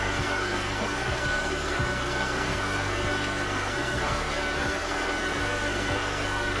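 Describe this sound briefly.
Hanabishi stand mixer running steadily at middle speed, its wire whisk beating egg whites in a steel bowl, with a constant high whine over the motor hum.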